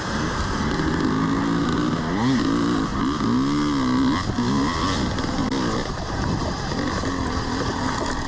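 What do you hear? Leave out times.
Two-stroke 300 cc dirt bike engine (2020 TM EN300 TPI) revving up and down on an off-road trail, its pitch rising and falling repeatedly.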